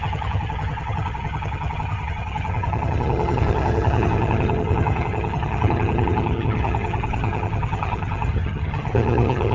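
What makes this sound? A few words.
boat engine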